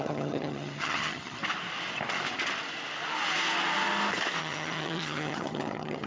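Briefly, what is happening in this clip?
Rally cars driven flat out past the roadside. Their engines rev high and drop back with each gear change, over and over, with many sharp cracks between the revs.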